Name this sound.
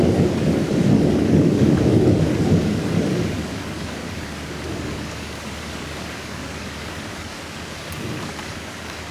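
thunder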